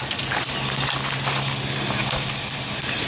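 Scattered clicks and taps of hands handling the plastic body shell and body clips of an RC monster truck on a glass table, over a faint steady low hum.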